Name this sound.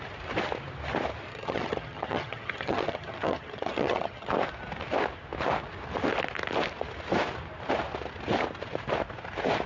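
footsteps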